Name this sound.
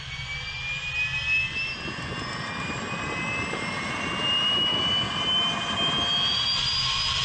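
turbine engine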